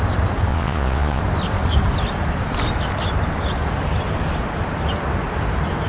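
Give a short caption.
Outdoor riverside ambience: an insect's high, evenly pulsing trill and scattered short bird chirps over a steady low rumble.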